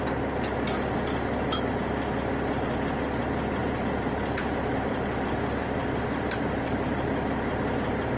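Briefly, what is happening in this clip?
Kenworth T800 semi tractor's Caterpillar C-15 diesel engine idling steadily.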